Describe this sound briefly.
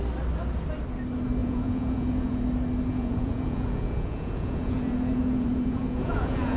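A steady low machine rumble.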